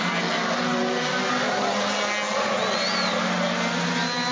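Race car engine held at high revs, its pitch slowly climbing, with tyres squealing as the car slides: two short squeals, about three seconds in and again near the end.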